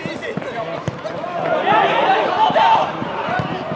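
Men shouting during a football match, their voices peaking about two to three seconds in, with a few short thuds of the football being kicked.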